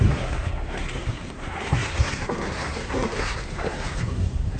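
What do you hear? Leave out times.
Footsteps splashing through shallow seawater as a person wades ashore carrying a cast net, with a run of irregular splashes and sloshes.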